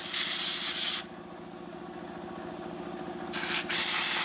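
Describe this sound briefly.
Compressed air hissing from an air-tool nozzle: several short bursts.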